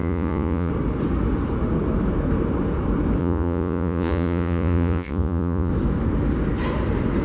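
R32 subway train approaching along the station track: a steady low rumble of wheels on rails echoing through the station, with a few sharp clicks in the second half.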